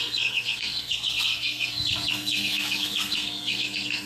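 Young chicks in a brooder peeping continuously: many short, high, downward-sliding peeps overlapping in quick succession. A faint steady hum runs underneath.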